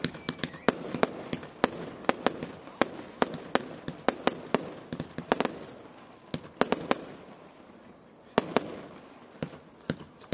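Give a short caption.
Fireworks display.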